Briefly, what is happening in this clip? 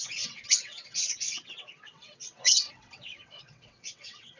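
Budgerigars chattering.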